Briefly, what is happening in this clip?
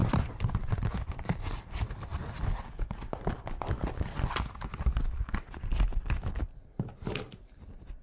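Clear plastic packaging and a cardboard pen holder crinkling and rustling as they are handled, with irregular clicks and knocks of felt-tip pens being slid back into their holder.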